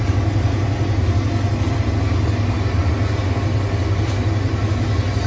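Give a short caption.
Road train truck driving at speed: a steady low rumble of engine and road noise, heard from a camera mounted on the outside of the cab.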